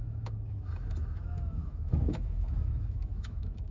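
Cabin sound of a 2008 Chrysler Town & Country minivan driving slowly: a steady low engine and road rumble with a few light clicks and a brief thump about two seconds in. The owner says the engine has a slight miss down low, which he puts down to needing a tune-up.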